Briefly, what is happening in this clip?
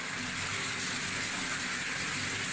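Strong stream of tap water pouring into standing water, splashing and bubbling steadily.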